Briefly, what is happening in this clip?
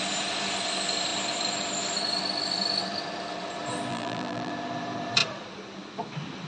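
Drilling spindle motor of a CNC plasma cutting machine running with a steady whine while drilling steel plate.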